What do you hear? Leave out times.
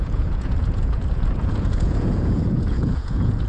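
Mountain bike riding down a dirt trail: wind rushing over a chest-mounted action camera's microphone, mixed with tyre roll and the rattle of the bike over rough ground.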